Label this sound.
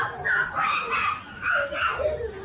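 dog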